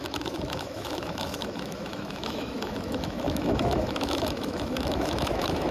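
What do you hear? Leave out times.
Sound of a bicycle being ridden: a steady noisy rush of tyres and air.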